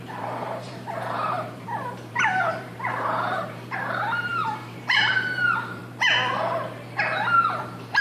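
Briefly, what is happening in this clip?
Boston Terrier puppy howling and whining: a string of about ten short, pitched calls that rise and fall.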